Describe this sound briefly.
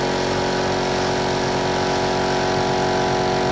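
Steady running hum of a motor.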